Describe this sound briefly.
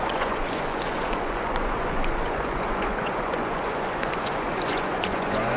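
Steady rush of a shallow river current around wading legs.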